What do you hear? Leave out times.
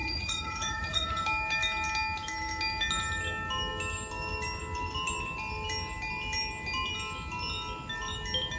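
Koshi chimes, bamboo-tube wind chimes with tuned metal rods inside, swayed by hand.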